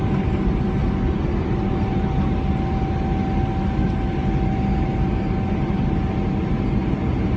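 Cabin noise inside a Boeing 777-300ER climbing after takeoff: the steady drone of its GE90-115B engines at climb power and the rush of air past the fuselage, with a steady whine held through it.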